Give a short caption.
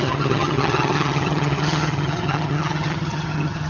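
A motor vehicle passing on a nearby road.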